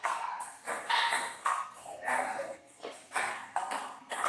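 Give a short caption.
Table tennis balls clicking off paddles and tables in back-and-forth rallies, from several tables at once, with people's voices in the background.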